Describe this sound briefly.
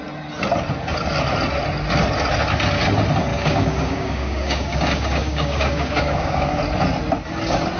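Peterbilt 520 rear-loader garbage truck with a McNeilus ZR body, its engine running loud and heavy, revving up and back down in pitch.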